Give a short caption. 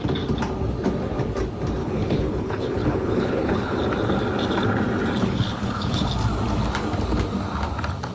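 Model ex-LNER K3 steam locomotive running along layout track: its electric motor and wheels give a steady rumble and rattle, with scattered clicks as it passes over rail joints. The sound grows louder.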